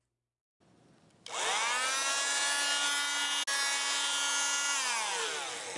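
Electric bone saw motor spinning up to a steady high whine with a rasping buzz over it, cutting out for an instant in the middle, then winding down in pitch near the end.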